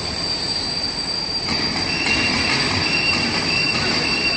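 Helical-gear-driven pipe welding turning rolls running: a steady mechanical rumble with a constant high whine. Louder from under two seconds in, with a high squeal that comes in after about two seconds and fades near the end.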